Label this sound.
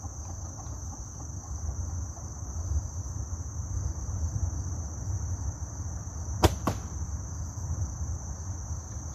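bow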